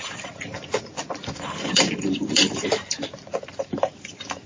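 Close-miked eating sounds: soft chewing and mouth clicks, with a few sharper clicks of metal cutlery about two seconds in and again half a second later.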